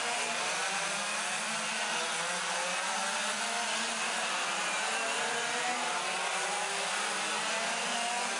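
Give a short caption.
Several 1/4-scale RC race cars' small two-stroke gas engines buzzing together, their overlapping pitches rising and falling continuously as the cars accelerate and lift off around the track.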